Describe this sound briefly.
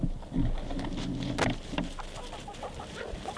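A flock of hens clucking softly while foraging.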